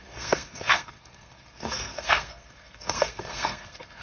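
Hands mixing a rice bran fishing bait mix in a bowl: faint, intermittent rubbing and scraping in a few short bouts.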